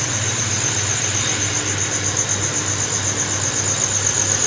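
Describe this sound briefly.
Crickets trilling steadily at a high pitch, over a low steady hum.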